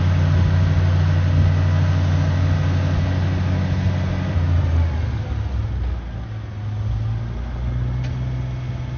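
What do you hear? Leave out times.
International Harvester 560 gas tractor's six-cylinder gasoline engine running while the tractor is driven.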